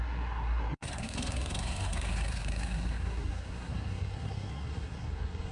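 Street traffic: a steady low engine rumble from road vehicles, with a brief sudden dropout about half a second in.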